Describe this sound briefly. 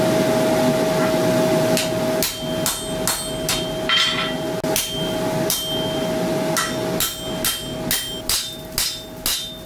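Blacksmith's hammer striking a red-hot steel bar on an anvil, each blow with a short metallic ring.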